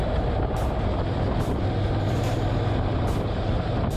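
Honda NC700X parallel-twin motorcycle cruising at about 54 km/h in the rain: steady wind and wet-road noise over a low engine hum, with a faint tick about once a second.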